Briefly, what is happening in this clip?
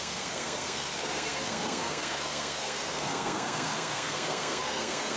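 High-pressure water jet from a pressure-washer lance spraying against a car's bodywork and rear window, a steady hiss of spray.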